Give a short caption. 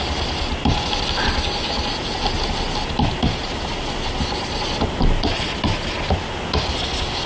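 Light, scattered taps and clicks of a pen stylus working on a pen-display tablet, about eight of them at irregular intervals, over faint room tone.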